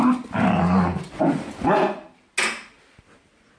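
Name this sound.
dog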